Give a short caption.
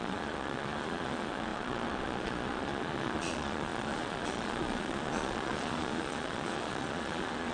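Steady whir of a room fan, with a few light clicks of fingers and rings on a glass plate while rice is eaten by hand.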